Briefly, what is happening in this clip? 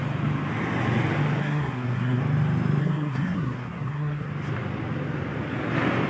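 A vehicle engine running steadily, a low hum under traffic noise.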